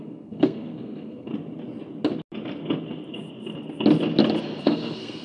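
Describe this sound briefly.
Fireworks going off: a dense string of bangs and pops over a constant rumble of distant explosions.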